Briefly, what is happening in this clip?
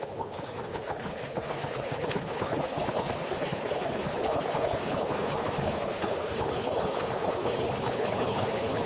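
Gauge 1 model steam train running on the track: wheels rattling over the rails with a hiss of steam.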